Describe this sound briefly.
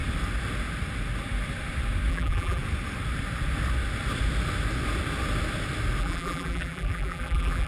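Snowboard sliding and carving on groomed snow, a steady hiss and scrape, with wind rumbling on the microphone of a board-rider's action camera.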